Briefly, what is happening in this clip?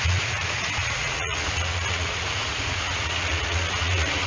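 OO gauge model train running on the layout's track.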